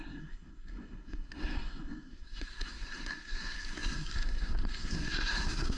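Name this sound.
skis on snow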